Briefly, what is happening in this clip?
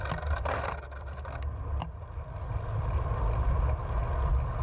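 Wind buffeting the microphone of a handlebar-mounted action camera while riding, heard as a steady heavy rumble with a hum of tyre and road noise. A few sharp clicks stand out now and then.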